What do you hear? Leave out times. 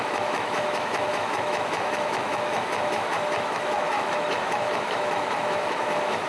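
Milling machine spindle turning a single-point fly cutter through a brass worm wheel blank, cutting a tooth: a fast, even clatter from the cutter's interrupted cut over the steady hum of the spindle drive.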